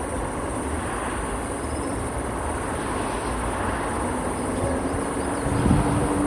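Crickets chirping steadily, with a faint electric hum from approaching Siemens Smartron electric locomotives coming in about halfway through as a few steady low tones.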